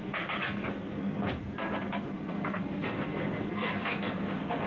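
Restaurant kitchen during service: a steady hum under frequent knocks and clatter of cookware and utensils being handled.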